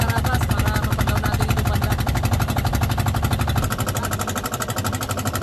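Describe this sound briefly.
Small inboard engine of an outrigger boat running, a steady rapid beat of firing pulses.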